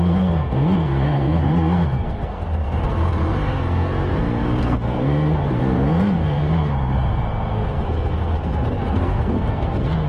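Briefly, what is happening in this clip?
2021 Husqvarna TE 300i's single-cylinder two-stroke engine revving up and down over and over.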